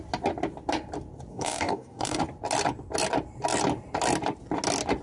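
Ratcheting socket wrench clicking in short back-and-forth strokes, about two a second, as it runs a bolt up into a running-board mounting bracket, snugging it but not yet tightening it fully.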